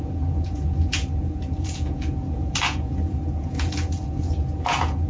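Crab shells being picked apart by hand and eaten: scattered short clicks and cracks, roughly one a second, the loudest about two and a half and four and a half seconds in, over a steady low hum.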